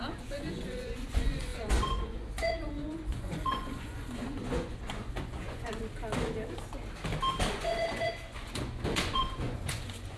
Neukölln, Berlin, Deutschland - Aldi supermarket
Ambience at Aldi supermarket, Kottbusser Damm. This was one of the cheap and ugly discounters, it was frequented by all sort of people and nationalities. It closed its doors in June 2012.